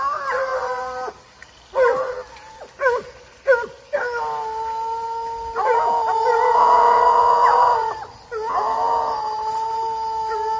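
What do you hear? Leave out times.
American hunting hounds baying while hunting wild boar: long drawn-out howls from several dogs at different pitches, often overlapping, broken by short sharp yelps.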